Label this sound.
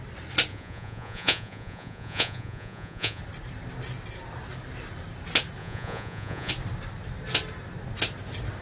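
scissors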